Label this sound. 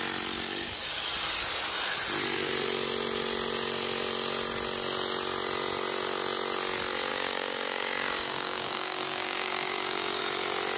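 demolition hammer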